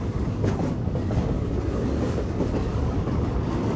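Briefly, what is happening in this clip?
Double-stack intermodal freight train's well cars rolling past close by, a steady loud rumble and clatter of wheels on rail.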